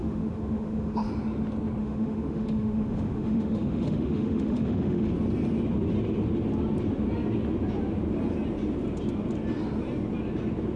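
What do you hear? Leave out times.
Steady hum of a car driving slowly, heard from inside the cabin.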